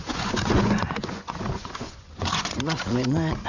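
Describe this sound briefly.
Household trash being rummaged through by hand in a plastic bin: plastic bags and wrappers rustling and crinkling, and bottles and packaging knocking together in many short sharp bursts. A man's voice is heard briefly a few times, without clear words.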